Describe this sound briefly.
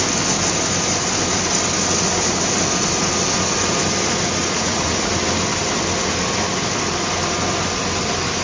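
Kubota DC-95GM rice combine harvester running steadily as it harvests: a constant engine hum under a dense mechanical rush.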